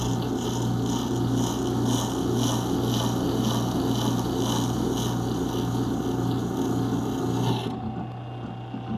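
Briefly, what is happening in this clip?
A chisel bevel grinding against the turning stone of a Rikon 8-inch wet sharpener: a steady rasping scrape over the low hum of the sharpener's motor.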